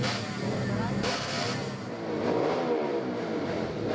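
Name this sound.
motorcycle engine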